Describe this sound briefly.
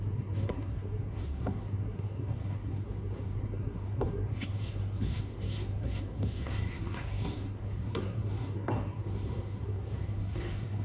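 Pencil sketching on paper over a steady low hum.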